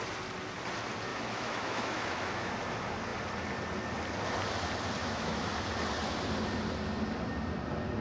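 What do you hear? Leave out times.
Car ferry's machinery running with a steady low drone and a steady high whine.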